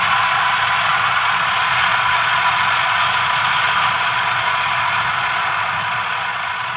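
Massey Ferguson 9895 combine harvester running steadily while threshing wheat: an even machine noise with a steady whine, fading out near the end.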